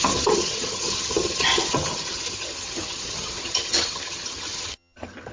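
Ginger, lemongrass and sliced vegetables sizzling in hot oil in an aluminium pot while being stirred, with a spatula clinking and scraping against the pot a few times. The sizzle cuts off abruptly about four and a half seconds in.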